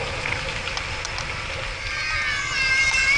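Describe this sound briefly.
Bicycle riding on a rough dirt road.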